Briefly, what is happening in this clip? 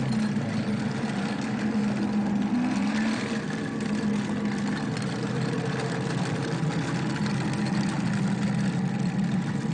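Radio-controlled 1/6 scale Tiger tank running.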